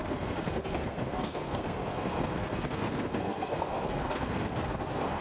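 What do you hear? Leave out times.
Valsad–Bandra Terminus passenger train running through a station at good speed, heard from aboard: a loud steady rumble with the wheels clattering over the rail joints.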